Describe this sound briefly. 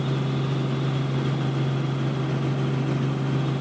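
Steady drone of a light helicopter's engine and rotors heard inside the cabin in cruise flight: a strong, even low hum with a thin high whine above it.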